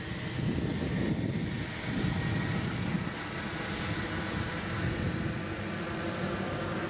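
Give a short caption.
Twin Pratt & Whitney PT6A turboprops of a Beechcraft Super King Air at takeoff power, the propellers buzzing steadily over a high turbine whine, as the plane accelerates down the runway.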